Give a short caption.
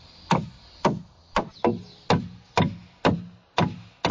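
Corded circular saw cutting green, full-dimension 2x4 lumber.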